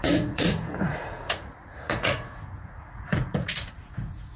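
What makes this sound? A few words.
torque wrench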